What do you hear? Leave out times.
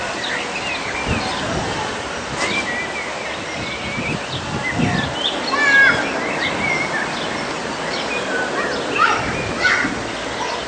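Small birds singing and calling in short chirps throughout.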